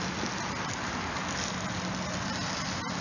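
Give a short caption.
Chicken pieces sizzling on a charcoal grill, a steady hiss with many small crackles from the coals and dripping juices.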